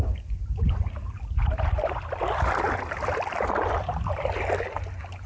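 Irregular splashing and sloshing of shallow water, busiest in the middle stretch.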